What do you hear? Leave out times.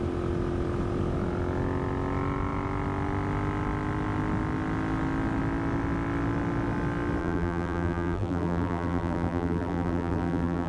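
Royal Enfield 650 parallel-twin motorcycle engine under way, its pitch rising steadily as the bike accelerates.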